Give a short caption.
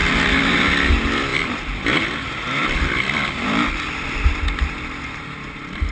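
Motocross bike engine heard from an onboard camera, revving up and falling back again and again as it rides the dirt track, with wind buffeting and thumps on the microphone.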